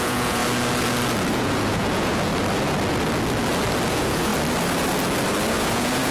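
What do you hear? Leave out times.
Extra 300 aerobatic plane's engine and propeller heard from on board.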